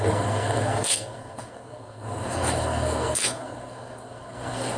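Aluminium beer can being cracked open: a sharp pop with a short fizzing hiss, twice, a little over two seconds apart.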